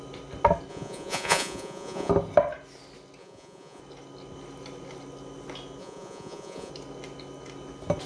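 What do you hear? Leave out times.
Kitchen work sounds.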